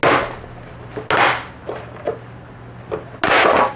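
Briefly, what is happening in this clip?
Sharp cracks and clicks from the plastic snap clips and flexing sheet-metal top cover of an HP ProCurve 2524 network switch as the cover is pried off by hand. It comes as a string of separate cracks.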